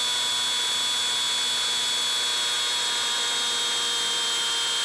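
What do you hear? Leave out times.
Bixler 3's electric pusher motor and propeller running steadily in flight, a constant high whine.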